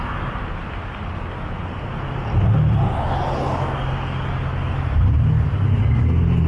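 Road traffic passing on a city street, a steady wash of car noise with deeper rumbling swells about two and four and a half seconds in.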